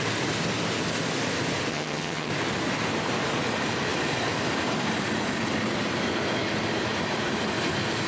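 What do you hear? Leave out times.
Covered hopper and tank cars of a mixed freight train rolling past close by: a steady, loud rumble of steel wheels on the rails.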